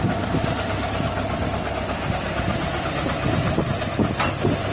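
An engine idling steadily, with one sharp click that rings briefly near the end.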